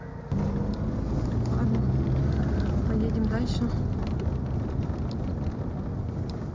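Inside a moving car: steady low engine and road rumble, with muffled voices faintly under it.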